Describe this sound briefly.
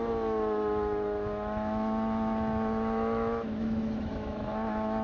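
Kawasaki ZX-6R inline-four engine running at steady mid revs while riding, its pitch rising and falling gently with the throttle.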